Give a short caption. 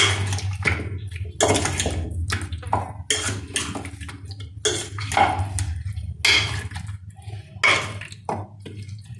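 Raw chicken pieces being mixed by hand in a yogurt-spice marinade in a bowl: irregular clacks and knocks as the meat and fingers hit the bowl, over a steady low hum.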